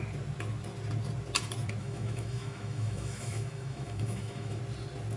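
Small clicks and taps of a plastic baking soda container and a plastic measuring spoon being handled, a sharp click right at the start and another about a second in, over a steady low hum.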